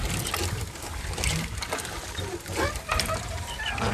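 Wet sinking fishing net being hauled in over the side of a small outrigger boat: rustling mesh and dripping, splashing water, over a steady low rumble.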